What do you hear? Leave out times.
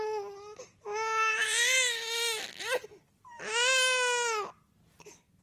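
Infant crying during tummy time.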